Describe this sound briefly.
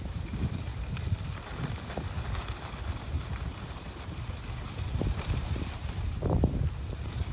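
Wind rumbling on the microphone of a camera carried downhill on skis, with the skis sliding and scraping on packed snow.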